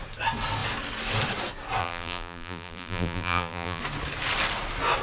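Someone crawling through a tight stone passage, breathing hard in short noisy breaths, with scuffing of clothes and gear against the rock.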